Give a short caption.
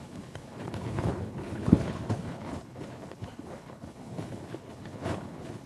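Rustling and irregular low thumps of handling noise close to the microphone.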